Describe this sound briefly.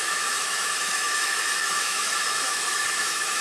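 Standing steam locomotive blowing off steam.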